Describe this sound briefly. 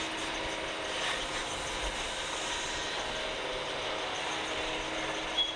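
Kobelco SK200 excavator working.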